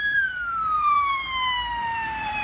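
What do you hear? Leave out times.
Emergency-vehicle sirens from a fire engine and an ambulance responding.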